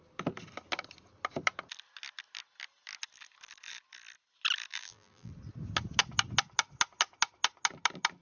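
Hard plastic clicking and rattling as the dust-cup lid and small pleated filter of a handheld anti-dust-mite vacuum are handled and pulled apart. It comes as irregular clusters of sharp clicks, then a quick, fairly even run of clicks in the second half.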